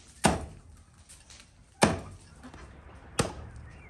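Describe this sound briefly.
Cleaver chopping through bone-in lamb on a wooden stump block.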